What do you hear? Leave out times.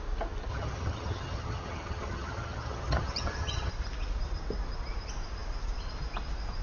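A steady high-pitched insect drone, with scattered sharp clicks of platform high-heel boots stepping on concrete and wooden steps.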